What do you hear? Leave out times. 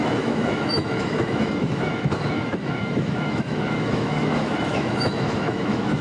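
E26 Cassiopeia sleeper coaches rolling slowly past at a level crossing, pushed from the rear by their EF510 electric locomotive.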